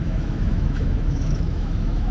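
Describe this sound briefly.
Road traffic: a steady low rumble of cars and motorbikes passing on a city street.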